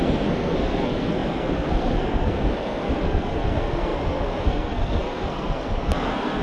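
Wind buffeting the microphone over the steady wash of surf breaking on the shore, the level rising and falling with the gusts.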